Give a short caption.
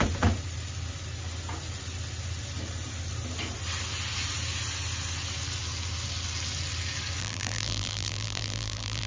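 Persimmon slices sizzling in oil in a small frying pan.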